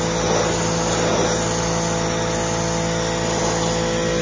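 Greenworks Pro 3000 psi electric pressure washer running steadily under load: the steady hum of its brushless motor and pump over the hiss of the water jet stripping old stain off wooden deck boards.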